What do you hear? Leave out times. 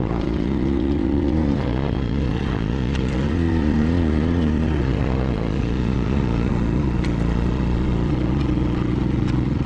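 Dirt bike engine being ridden, its pitch rising and falling again and again as the throttle opens and closes.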